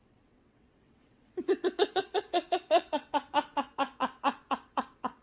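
A person laughing in a rapid, even run of short 'ha' sounds, about five a second, starting about one and a half seconds in.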